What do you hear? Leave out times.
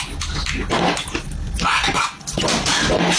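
Close-miked eating sounds: wet chewing, lip-smacking and slurping in irregular bursts, with a few short pitched grunt-like sounds.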